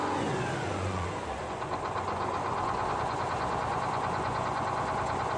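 A 1968 GMC truck's Detroit Diesel 6-71 (a naturally aspirated two-stroke inline six) runs shortly after a cold start. Its revs fall over the first second and a half, then it settles into steady running.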